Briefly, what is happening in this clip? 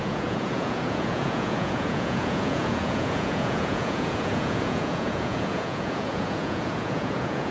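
Waterfall's falling water rushing loudly and steadily, with no change in level.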